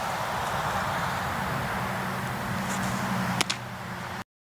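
A steady low mechanical drone runs underneath, with one sharp leather smack of a baseball landing in a glove about three and a half seconds in. The sound cuts out suddenly for a moment near the end.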